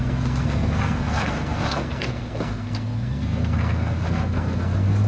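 Lifted pickup truck's engine working under load as it crawls up a steep rock ledge, with scattered cracks and crunches of rock under the off-road tyres. The engine note strengthens from about three and a half seconds in, swells, then drops off sharply just before the end.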